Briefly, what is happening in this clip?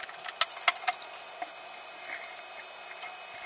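Clicks, taps and rattles of metal electrical boxes, screws and wiring being handled and taken down from a ceiling.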